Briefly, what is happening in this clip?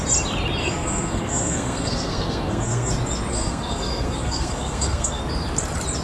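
Many short, high-pitched bird chirps and peeps, coming thick and fast with a few louder bursts, over a steady low background noise.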